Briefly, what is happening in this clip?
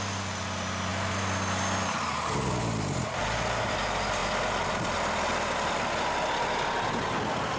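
Milk tanker truck's diesel engine approaching and driving past close by on a snowy lane.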